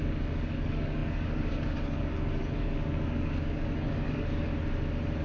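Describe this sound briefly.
Tractor engine running steadily under way, heard from inside the cab.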